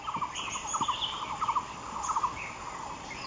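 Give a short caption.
Forest ambience of birds chirping and calling over a steady high-pitched insect drone, with a fast pulsing call running throughout.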